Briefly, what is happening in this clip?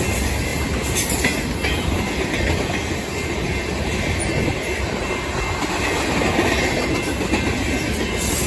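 Cars of a mixed freight train rolling past at trackside: a steady rumble of steel wheels on the rails.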